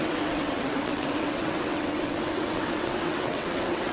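Outboard motor of a center-console boat running at speed through rough inlet water, a steady drone that rises a little in pitch, over the hiss of breaking waves, wake spray and wind.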